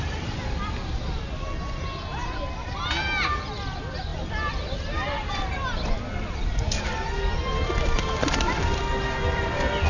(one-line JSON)
{"title": "Jardim da Estrela", "description": "A recording made during a concert day in this park.", "latitude": "38.72", "longitude": "-9.16", "altitude": "85", "timezone": "Europe/London"}